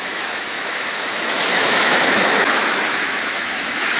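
Sea waves washing up on a sandy beach: one wash swells to a peak about two seconds in and breaks off, then a softer one follows near the end.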